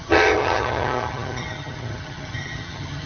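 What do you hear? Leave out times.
Amtrak P42DC diesel locomotive sounding its horn for a grade crossing.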